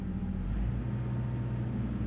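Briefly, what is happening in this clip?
Compact excavator's diesel engine running steadily.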